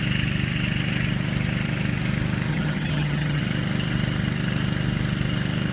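An engine running steadily at a constant speed, an even low hum that does not change.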